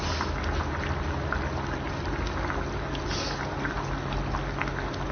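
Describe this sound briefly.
Fish curry boiling hard in a steel pot: a steady bubbling with many small irregular pops, over a low steady hum.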